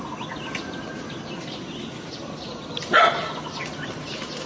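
A single short, loud bark-like animal call about three seconds in, over faint ticks and small chirps.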